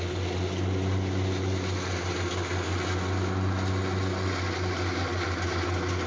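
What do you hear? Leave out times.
Valmet 128 tractor's diesel engine running steadily at working speed, driving a PTO forage chopper that is being fed corn stalks for silage.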